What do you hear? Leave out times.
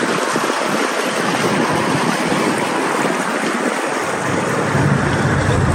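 Wind and lapping river water as a small electric-powered day cruiser passes with no engine note.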